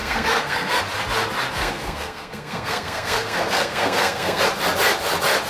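Hand saw cutting cornice coving in a mitre box: quick, even back-and-forth strokes, about five a second.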